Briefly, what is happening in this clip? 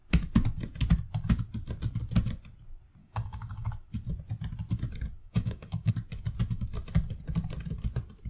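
Rapid, continuous typing on a computer keyboard, the keystrokes coming in dense irregular runs with a few short pauses.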